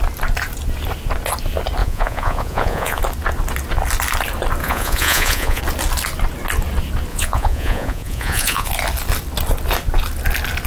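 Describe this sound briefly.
Close-miked eating by hand: wet chewing, lip smacks and many sharp mouth clicks, with crunchy bites, as spicy saucy food is eaten with the fingers.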